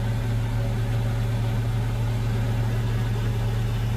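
Tractor and combine harvester diesel engines running steadily together at close range, a loud, even drone with a strong low hum that does not change in pitch.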